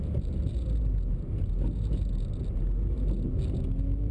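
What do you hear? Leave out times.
A small car's engine running hard under load, heard from inside the cabin along with road and tyre noise.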